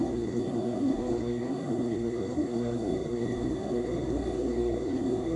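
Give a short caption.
Oven running with its door closed: a faint, steady hum made of a few constant tones over a light hiss, unchanging throughout.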